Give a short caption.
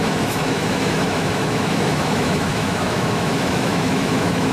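Passenger train pulling out of a station at low speed: a steady, even running noise from the coaches' wheels and running gear, with no distinct rail-joint clicks.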